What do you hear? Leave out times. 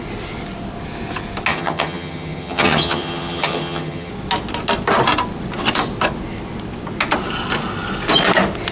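Scattered plastic clicks and short clatters of a DVD being loaded into a Toshiba DVD player, the disc and tray mechanism knocking, over a faint steady hum.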